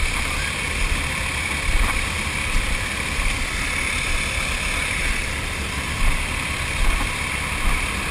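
Steady low drone of diesel excavators working on a muddy construction site, with soft irregular thuds of boots stepping through wet mud.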